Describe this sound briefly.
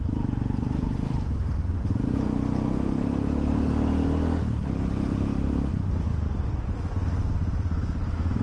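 Motorcycle engine running under way, ridden from the saddle.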